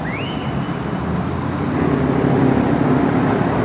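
Steady low outdoor rumble, like distant traffic, growing a little louder about halfway through. A single short rising chirp sounds about half a second in, and the sound cuts out for an instant near the end.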